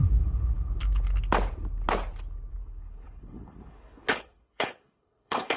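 Pistol shots fired by a competitor shooting a practical-shooting stage, coming singly and in quick pairs at irregular spacing, with a low rumble underneath during the first half.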